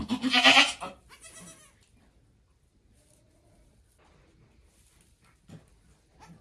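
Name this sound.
goat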